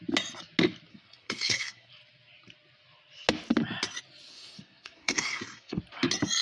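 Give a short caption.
Metal spoon and fork clinking and scraping against a ceramic bowl as noodles are stirred and scooped, in a run of irregular short clinks.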